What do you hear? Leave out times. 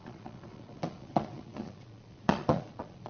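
Irregular clicks and taps of a screwdriver and hard plastic as the captive screws of a Roomba's bottom plate are backed out and the plate is handled, in loose clusters of sharp clicks.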